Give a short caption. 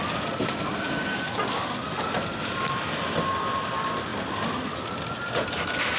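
Freight train of covered hopper cars rolling slowly past, steel wheels on rail with scattered clicks and knocks. A thin whine slowly rises and falls in pitch, typical of wheel squeal.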